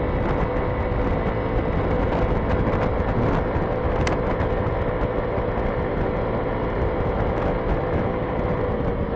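Honda Ruckus scooter's small single-cylinder four-stroke engine running at a steady cruising speed, heard through a microphone inside the rider's helmet, with a heavy wind rumble over it. There is a brief click about four seconds in.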